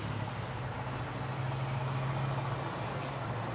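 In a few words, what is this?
engine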